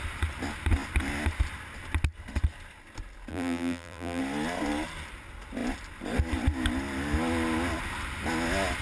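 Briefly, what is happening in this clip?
Enduro dirt bike's engine revving up and falling back again and again as it is ridden over a rough trail, with short lulls when the throttle closes. Wind buffeting and knocks from the bumps on the bike-mounted microphone run underneath.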